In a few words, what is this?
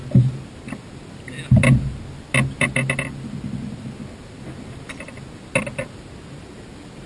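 boat deck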